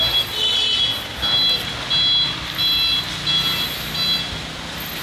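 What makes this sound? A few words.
reversing alarm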